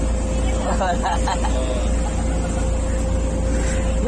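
Small motor boat's engine running steadily while under way, a low rumble carrying a constant whine.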